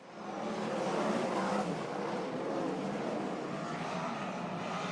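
A pack of dirt-track race cars at full throttle. The engine noise rises sharply just after the start and stays loud, several engine notes wavering together.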